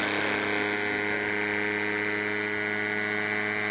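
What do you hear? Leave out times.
Electric motor of a Heater BaseHit pitching machine running steadily, spinning its throwing wheel: an even hum with a higher whine over it.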